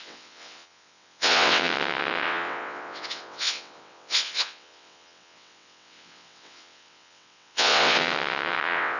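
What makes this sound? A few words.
rifle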